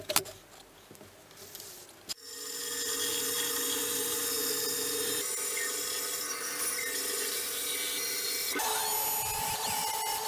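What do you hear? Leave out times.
A band saw running and cutting a walnut board.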